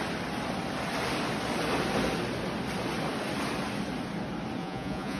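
A swimmer's arm strokes and kicks splashing water steadily, in gentle swells rather than separate splashes.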